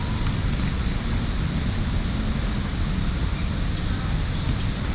NATIONAL TAIWAN UNIVERSITY COLLEGE OF MEDICINE - Basketball and Tennis
Basketball, Tennis, Environmental Noise, Sony PCM D50 + Soundman OKM II
Zhongzheng District, 仁愛林森路口, 6 August, 18:22